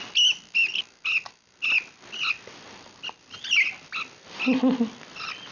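Budgerigar chicks chirping while being spoon-fed: a string of short, high peeps, about two a second.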